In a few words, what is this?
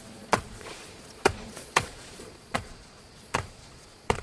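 hoe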